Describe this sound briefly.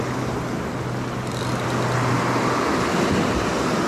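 Ocean surf washing and breaking against coastal rocks, with wind on the microphone.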